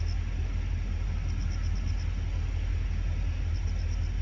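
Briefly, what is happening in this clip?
Steady low outdoor rumble.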